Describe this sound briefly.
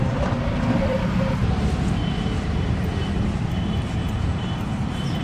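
Steady road noise from a ride in an open rickshaw through town traffic.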